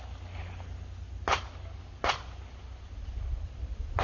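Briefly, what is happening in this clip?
Gunshots: a string of sharp, unevenly spaced cracks of varying loudness.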